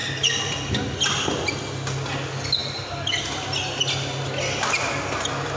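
Badminton rally: rackets striking the shuttlecock with sharp cracks about once a second, and shoes squeaking briefly on the court mat as the players move, over a steady low hum in a large hall.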